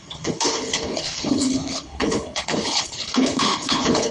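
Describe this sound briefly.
Metal spatula scraping and clinking against an aluminium wok while stirring hot cooking oil with plastic melting in it, in irregular strokes broken by a few short pauses.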